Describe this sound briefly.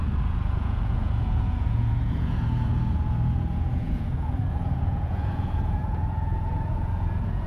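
Steady rumble of a moving vehicle, engine and road noise heavy in the low end, with a faint steady whine above it.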